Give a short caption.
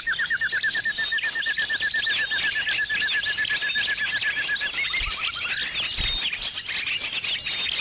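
A dense chorus of many small songbirds chirping and twittering at once: a mixed bird-lure recording of noisy small birds.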